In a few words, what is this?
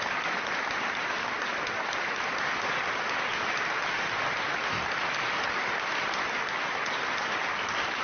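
audience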